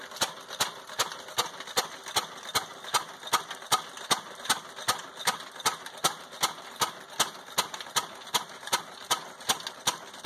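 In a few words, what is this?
stationary engine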